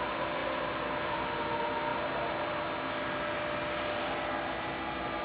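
Steady hum with a faint wavering whine from the hydraulic drive of a Geringhoff corn head, running the ICF sweeper reel and the end roll augers together.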